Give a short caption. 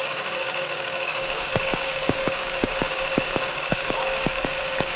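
Steady machine-like hum with a high whine.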